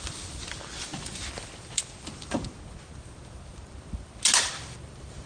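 Pistol crossbow firing a plastic bolt: one sharp, loud double snap about four seconds in as the string releases.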